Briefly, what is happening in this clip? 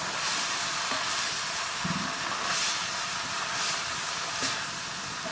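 Mushrooms sizzling as they fry in a metal pan, stirred with a wooden spatula that scrapes and knocks against the pan, giving a steady hiss dotted with short clicks.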